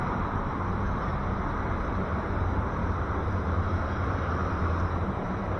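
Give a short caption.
Street ambience with a steady low hum and road noise, and a few faint clicks.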